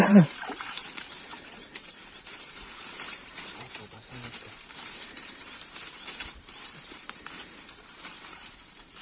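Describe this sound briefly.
A steady high-pitched insect drone.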